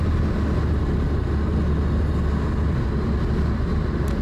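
Steady road and engine noise of a car driving at speed, heard from inside the cabin, with a strong low rumble.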